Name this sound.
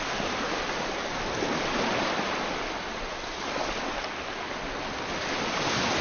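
river water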